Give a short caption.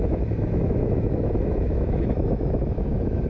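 Motorcycle engine running while the bike is ridden along at road speed. Its pitch rises and falls a little past the two-thirds mark, and a few brief clicks sound just before that.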